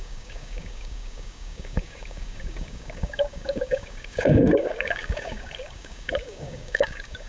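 Muffled underwater sound through a camera's waterproof housing: water moving around the camera, with scattered sharp clicks and one loud, low rush of water about four and a half seconds in.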